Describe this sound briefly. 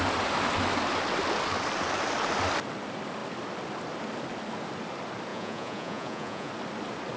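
Rushing water of a rocky creek and river rapids.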